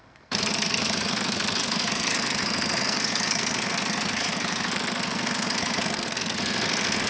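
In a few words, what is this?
engine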